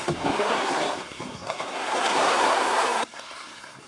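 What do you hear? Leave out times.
Plastic Perception sit-on-top kayak hull scraping over beach pebbles as it is shoved along the shingle, in three long scrapes.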